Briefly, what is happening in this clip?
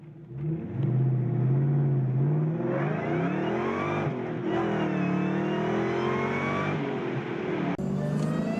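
Supercharged SVT Cobra 4.6-litre V8s accelerating hard in a string of short clips, the supercharger whine climbing with the revs and dropping back again and again; the later clips are a Whipple twin-screw supercharger.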